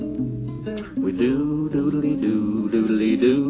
Kurt Vonnegut R.I.P. - Vonnegut reads Cat's Cradle
Germany